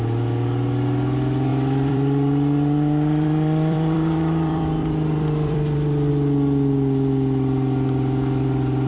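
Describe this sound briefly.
Toyota Soarer's single-turbo 2JZ straight-six pulling steadily under way.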